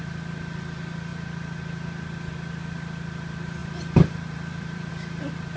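Steady low background hum with a faint steady high tone, broken about four seconds in by one short, loud thump.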